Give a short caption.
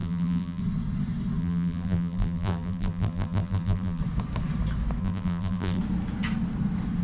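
Steady low rumble of a gas-fired tandoor burner, with scattered sharp clicks and knocks of metal tools and trays.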